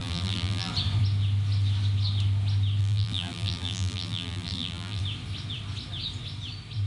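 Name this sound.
bird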